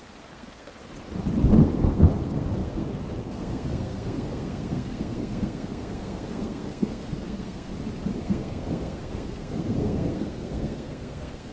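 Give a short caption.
Thunderstorm: steady rain hiss.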